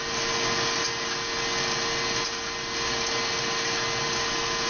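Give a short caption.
Lego model steam engine running steadily, a continuous whirring whine from its drive and moving plastic parts.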